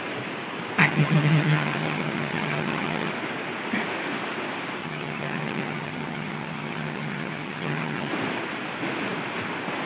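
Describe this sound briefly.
Swollen, muddy river in flood rushing past: a steady noise of fast-flowing water.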